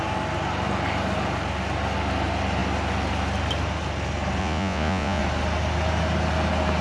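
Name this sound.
tractor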